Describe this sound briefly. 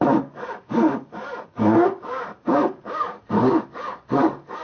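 Japanese dovetail pull saw cutting a small block of wood by hand, each stroke a separate rasp of the teeth through the kerf. It starts with a few light, spaced strokes.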